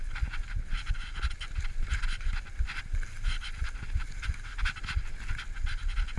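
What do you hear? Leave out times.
Mountain bike ridden fast over a leaf-covered dirt trail: a steady rumble and constant clattering of tyres and frame over leaves and bumps.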